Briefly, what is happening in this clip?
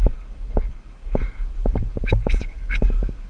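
A horse moving at a steady pace on turf, heard from the saddle.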